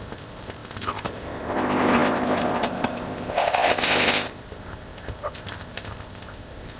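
A rushing, crunching noise of movement along a dirt forest trail swells for a few seconds and cuts off abruptly about four seconds in. After it comes a quieter stretch with faint, scattered light ticks, such as a dog's paws on dirt as it runs along the trail.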